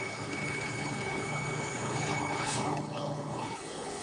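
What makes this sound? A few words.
ambient noise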